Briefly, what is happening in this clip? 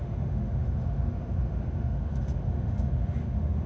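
A steady low rumble of background noise, with a few faint light clicks of metal tweezers picking wound-up hair from a Roomba extractor roller's axle end.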